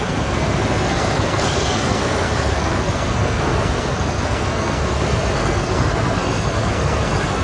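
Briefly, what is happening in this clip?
Steady rushing of the churning wake and wind off the stern of a motor yacht under way, with low engine rumble underneath.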